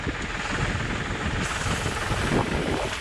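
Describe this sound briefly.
Tractor engine running steadily as it tows a field implement.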